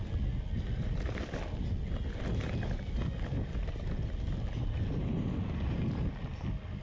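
Wind buffeting the microphone over the low rumble and scattered rattles of a Priority 600X bike rolling along a dirt trail.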